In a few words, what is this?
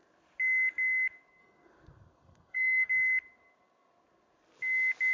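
beeper collar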